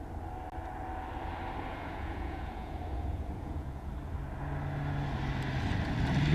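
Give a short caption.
Rally car engines at full throttle on a gravel stage. A Volvo 240 accelerates hard to a high, steady note.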